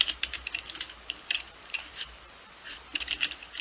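Typing on a computer keyboard: short runs of keystrokes with brief pauses between them.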